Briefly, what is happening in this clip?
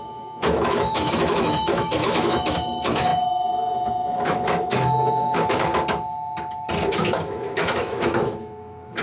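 1972 Bally Little Joe electromechanical pinball machine clattering with relays, stepper units and score reels in quick runs of clicks, with its retrofitted chime set of two door chimes and a bell ringing over them.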